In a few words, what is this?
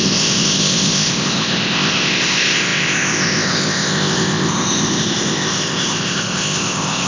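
tractor engine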